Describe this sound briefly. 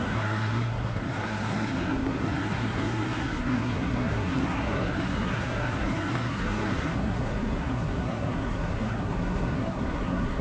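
Nissan GT-R R35's twin-turbo V6 pulling hard at speed, heard from inside the car: its note climbs under acceleration and drops back at gear changes, over a steady rush of road and wind noise.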